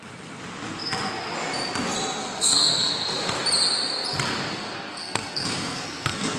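A basketball dribbled on a hardwood gym floor, its bounces ringing in the large hall, with short high-pitched squeaks of sneakers on the court.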